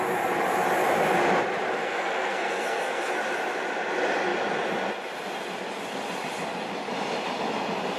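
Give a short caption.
JR Freight EF66-100 electric locomotive and its long container train passing through a station without stopping.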